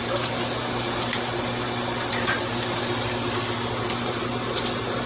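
Metal tongs clicking a few times as grilled steaks are lifted off a gas grill's grate, over a steady low hum.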